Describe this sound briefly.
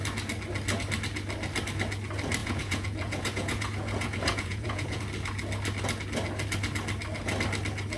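Spinning wheel running steadily while plying yarn: a constant low hum with fast, fine mechanical ticking.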